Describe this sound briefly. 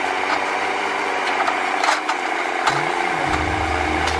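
Loaded forestry forwarder driving on tracked bogies: the engine runs steadily under constant clanking and rattling from the metal tracks.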